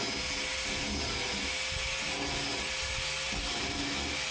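A Makita grinder fitted with a sanding disc runs at a steady pitch, with a steady hiss as the disc abrades surface rust off the steel window channel of a VW bus.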